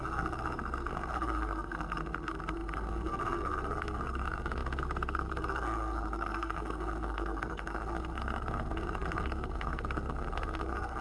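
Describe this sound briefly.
Tohatsu outboard motor running steadily at trolling speed, pushing the inflatable boat, with water rushing along the hull.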